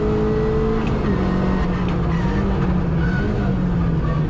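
Engine of a Suzuki Swift 1.3 GTi 4x4 rally car heard from inside the cabin under hard driving, held at high revs, then dropping sharply about a second in and rising and falling a little at lower revs for the rest.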